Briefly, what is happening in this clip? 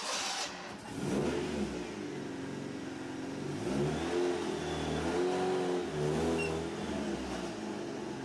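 Fiat X1/9's four-cylinder engine running and revving.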